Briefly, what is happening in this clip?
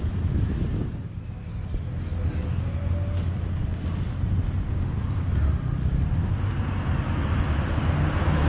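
Wind buffeting the camera microphone outdoors, a steady low rumble.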